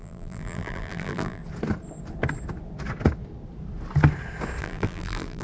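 Scattered knocks and bumps on a small fishing boat's hull over a low steady rumble, the loudest knocks a little after three seconds and about four seconds in.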